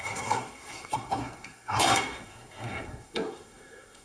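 Scraping and rubbing as a wire hanger is twisted by hand at the mouth of an acid-etching tube, in irregular strokes, the loudest a brief scrape about two seconds in.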